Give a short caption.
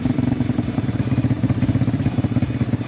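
Freshly rebuilt Honda Astrea single-cylinder four-stroke engine.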